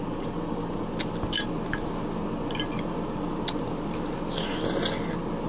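Close-miked eating: a metal fork clicks and scrapes against a plate a few times as a piece of Salisbury steak is cut and lifted, then wet chewing and mouth noises follow. A steady low hum sits underneath.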